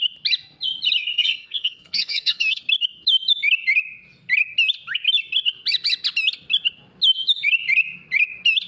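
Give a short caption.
Sooty-headed bulbul singing a long, varied run of quick chirping phrases.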